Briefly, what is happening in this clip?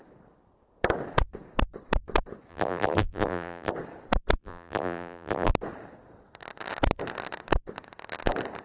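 Consumer firework cakes firing: a fast string of bangs and crackle.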